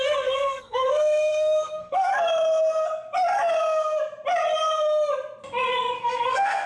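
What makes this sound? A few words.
dog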